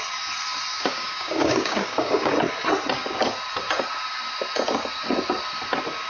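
Hard plastic parts clicking, tapping and rattling as a battery cover and its terminal caps are pushed and fitted into the battery compartment of a Honda Super Cub C125. The clicks come irregularly, several a second at times.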